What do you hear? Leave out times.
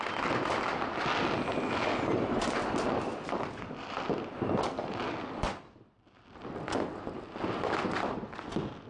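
Fireworks going off: a dense run of crackles and bangs with several sharp, louder single bangs among them.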